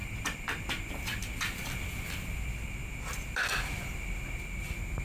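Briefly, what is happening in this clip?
A cat's paws and claws tapping and scraping at the plastic base of a standing fan: scattered faint clicks.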